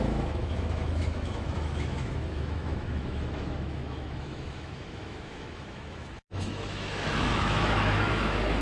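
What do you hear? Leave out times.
City street ambience: a steady low rumble of traffic and street noise.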